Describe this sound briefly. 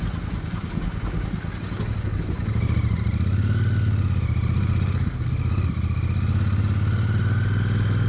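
Royal Enfield Interceptor 650's parallel-twin engine running at low speed over a rough gravel track.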